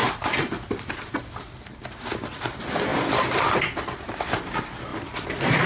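Rifle magazines being pushed into the nylon webbing loops of a soft rifle case: irregular rustling and scraping of fabric, with a sharp click at the start and another just before the end.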